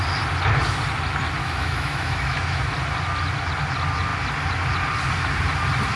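Heavy diesel machinery, a Shantui DH17C2 crawler bulldozer with a dump truck behind it, running with a steady low rumble while pushing mud. One sharp knock stands out a little under half a second in.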